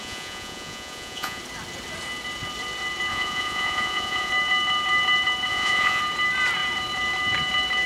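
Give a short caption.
Dutch level-crossing warning bells ringing steadily, the signal that the barriers are closing for an approaching train.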